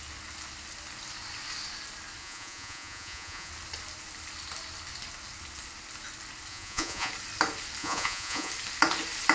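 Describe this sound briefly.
Meat pieces sizzling in hot oil in a metal wok, a steady hiss.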